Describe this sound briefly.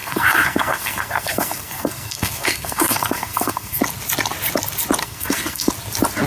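Wet mouth sounds from a Siberian husky mother and her newborn puppy close to the microphone: a dense, irregular run of clicks, smacks and chewing.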